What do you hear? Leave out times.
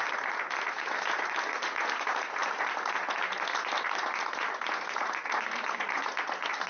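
Small audience applauding, a dense, steady patter of many hands clapping.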